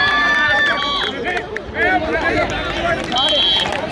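Netball players shouting and calling out during play, with voices held on long notes in the first second, sharp taps from feet or the ball throughout, and a brief high, steady whistle-like tone near the end.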